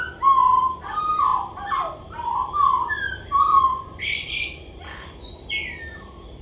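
Male common blackbird singing: a run of low, fluting whistled phrases, then a higher, squeaky twittering ending about four seconds in and again a second later.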